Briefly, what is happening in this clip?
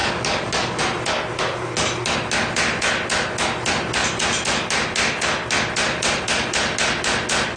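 Power hammer pounding a glowing Damascus steel billet with a rapid, even run of blows.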